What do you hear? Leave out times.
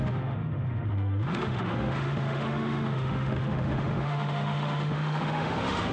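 Loud monster truck engine revving.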